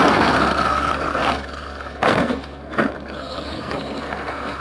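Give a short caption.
Electric motor and gears of a radio-controlled short course truck, a Team Associated SC10 with a Kyosho Le Mans 240ST brushed motor, whining up and down with the throttle.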